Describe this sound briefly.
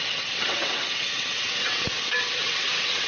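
Chopped onion, garlic and tomatoes sizzling steadily as they sauté in a hot aluminium pot. A wooden spatula stirs through them, with small scattered clicks and scrapes against the pot.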